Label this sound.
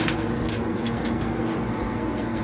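aluminium foil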